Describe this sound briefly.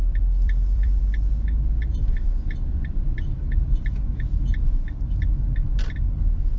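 Car interior driving noise.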